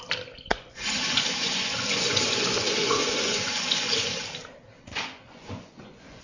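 Bathroom tap running into a sink for about three seconds, then shut off. A few light knocks and clicks come before and after it.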